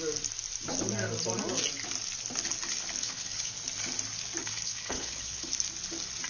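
Pork pieces coated in ground masala sizzling as they fry in oil in a wok, with a ladle stirring and scraping through them.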